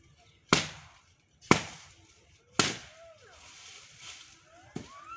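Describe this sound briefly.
Sharp blows of a hand tool striking old wooden fence poles, about nine strikes at uneven intervals, with short gliding bird calls between them.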